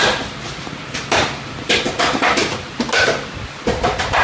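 A toddler banging hands on a plastic stool top: irregular sharp knocks, about ten in all, some in quick pairs and triples with short pauses between.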